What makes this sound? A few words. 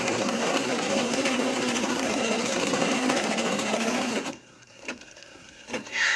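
embroidery machine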